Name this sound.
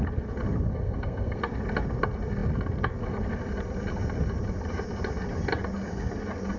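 bicycle bell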